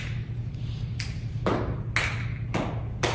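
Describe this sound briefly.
A step team stomping and clapping in unison: about a dozen sharp strikes in an uneven rhythm.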